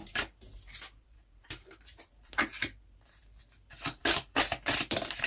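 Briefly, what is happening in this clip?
A deck of oracle cards being shuffled by hand: runs of quick card slaps and flicks.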